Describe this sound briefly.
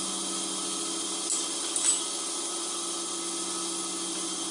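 A steady machine hum with a light hiss.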